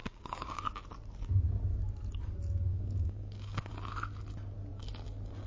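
Close-miked biting and chewing of steamed corn on the cob: a run of crisp crunches and clicks as the kernels are bitten off the ear.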